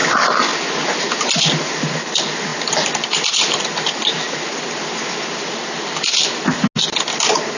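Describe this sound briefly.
Irregular clicking of computer keyboard keys over a steady hiss, heard through a video-call connection.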